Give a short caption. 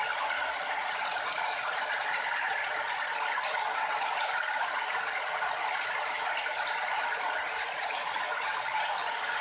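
Rocky stream rushing and splashing over boulders in small cascades: a steady, dense, crackling wash of water with no pauses.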